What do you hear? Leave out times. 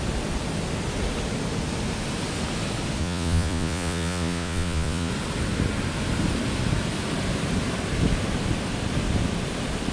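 Tropical storm wind buffeting the microphone over the steady rush of heavy surf breaking on the beach.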